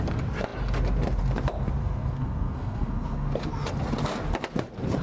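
A steady idling engine hum, with a few sharp metal clanks and scrapes from forcible-entry tools worked on a padlock.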